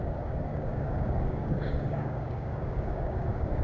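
Steady low rumble of wind and handling noise on the camera microphone while a baitcasting reel is cranked in against a hooked fish.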